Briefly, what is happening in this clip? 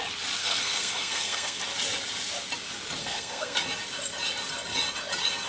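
Melted butter sizzling in a stainless steel skillet as flour is cooked into a roux, with a wire whisk scraping and clicking against the pan bottom.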